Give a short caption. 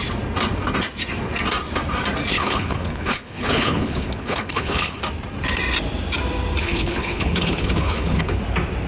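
Card ticket being fed through a metro ticket machine and fare gate.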